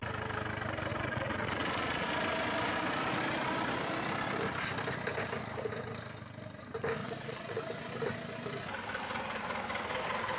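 Miniature steam lorry running as it hauls a wagon of passengers, a steady mechanical sound. About eight and a half seconds in, the sound changes to a 7¼ in gauge miniature steam locomotive working with its train.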